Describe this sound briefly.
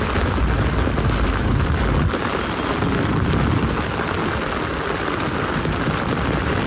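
Heavy rain falling and splashing steadily on hard surfaces, with many individual drops ticking close by.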